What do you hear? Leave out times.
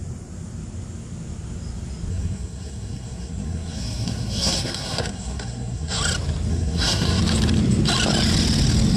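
Radio-controlled model mud truck driving across grass.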